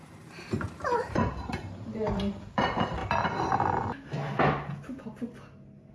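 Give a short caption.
Wooden spatula stirring and scraping pasta in a frying pan.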